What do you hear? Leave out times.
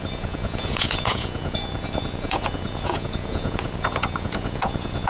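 Brown laying hens clucking in short low calls.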